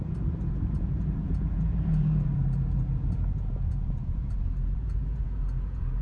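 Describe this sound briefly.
2002 Chevrolet Camaro SS's 5.7-litre LS1 V8 at a low-rpm cruise, heard from inside the cabin with tyre and road noise.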